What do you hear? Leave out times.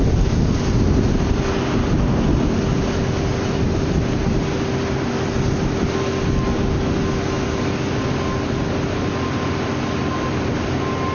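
Steady mechanical drone.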